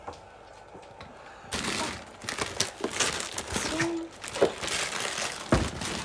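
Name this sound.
paper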